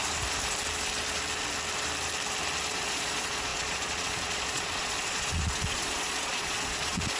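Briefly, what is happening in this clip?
Fish stew sizzling and bubbling in a pot on an induction stove, with a faint steady hum and a few soft knocks.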